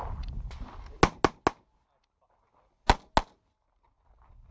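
Competition pistol fired by a USPSA Open-division shooter in two quick strings: three shots about a second in, then a pair of shots about two seconds later. A low rumble comes before the first shots.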